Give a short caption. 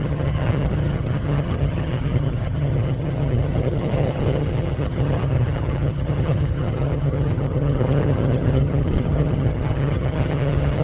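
1983 Yamaha Venture XVZ12TK's V4 engine running as the heavy touring bike rolls along a dirt trail, with a steady low rumble.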